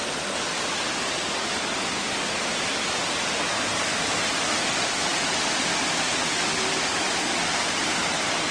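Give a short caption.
Steady rushing of muddy storm runoff pouring down a hillside in a small cascade of floodwater.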